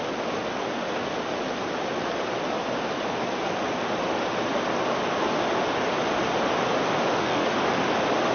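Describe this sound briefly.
Heavy rain pouring down steadily, an even rushing hiss with no let-up.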